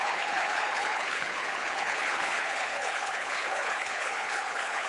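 Large audience applauding steadily, welcoming a speaker onto the stage.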